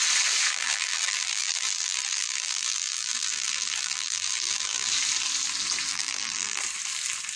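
Sliced shallots and curry leaves sizzling and crackling in hot sunflower oil in a kadai, frying for the tempering of a curry, with a spoon scraping and stirring them. The sizzle eases a little toward the end and cuts off suddenly.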